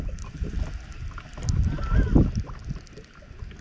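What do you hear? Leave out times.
Low wind rumble on the microphone and water around a bass boat moving slowly through shallow water.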